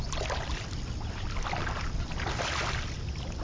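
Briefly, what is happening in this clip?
A hooked carp splashing and thrashing at the surface as it is played in close to the bank, in irregular bursts of splashing, over a steady low rumble.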